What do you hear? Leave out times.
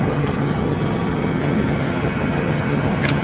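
Steady low hum, with a few faint clicks and rubs as the camera is handled against clothing.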